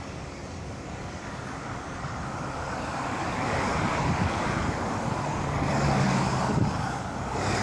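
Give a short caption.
Road traffic on the road beside the railway.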